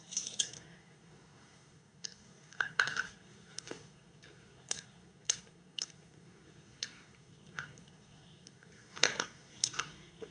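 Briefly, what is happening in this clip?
Close biting and chewing of dry clay and chalk pieces.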